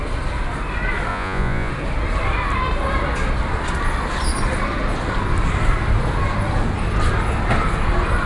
Jukui Road, Shanghai - Through the old streets
Through the old streets and communities, Walking through the Street, Traffic Sound, Walking through the market, Walking inside the old neighborhoods, Binaural recording, Zoom H6+ Soundman OKM II